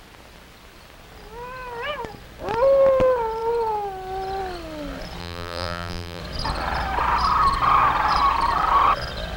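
Howling animal-like cries: a short wavering call, then a long call that slides downward over about two seconds, then a rougher, harsher cry near the end. Faint high chirps repeat about twice a second behind them.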